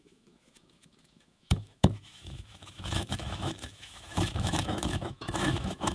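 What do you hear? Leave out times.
Pestle pounding and grinding coarse salt, dried herbs and paprika in a mortar.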